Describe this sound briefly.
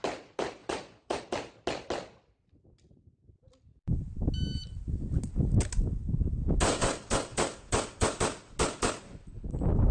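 Pistol shots fired in quick strings of two to several shots with short pauses between strings, as a shooter engages targets on a practical-shooting stage.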